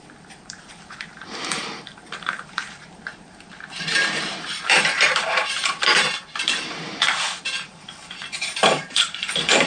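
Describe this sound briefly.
Hand work on a bicycle handlebar and road lever: irregular clicks, scrapes and rubbing of metal tools and small parts.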